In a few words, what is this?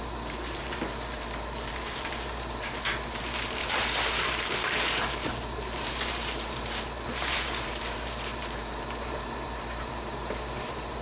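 plastic packaging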